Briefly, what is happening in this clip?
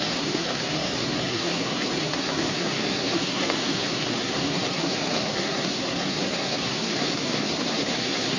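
A B-17's Wright R-1820 Cyclone nine-cylinder radial engines idling on the ground with propellers turning, a steady, even rumble.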